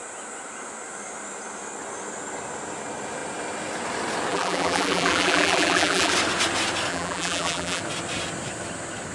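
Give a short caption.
A bus engine drawing close.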